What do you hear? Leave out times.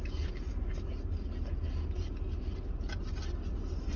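A person chewing a spicy chicken sandwich, with scattered soft clicks and smacks of the mouth and food, over the steady low rumble of a car cabin.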